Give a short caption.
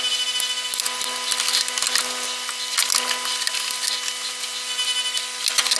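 Small, sharp clicks and taps of metal tweezers and a soldering iron tip against a circuit-board quadcopter frame and its wires while ESC leads are soldered to its power pads.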